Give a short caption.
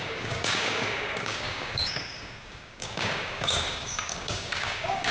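Ball hockey play on a gym's hardwood floor: a string of sharp clacks and knocks from sticks striking the ball and the floor, and the ball bouncing, with players' voices calling out in the hall.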